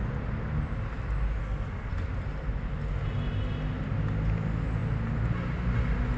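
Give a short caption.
Steady low rumble of vehicle traffic.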